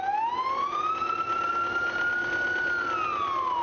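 An emergency vehicle's siren wailing in one slow cycle. It dips briefly, rises over about a second and a half to a held high note, then falls slowly near the end.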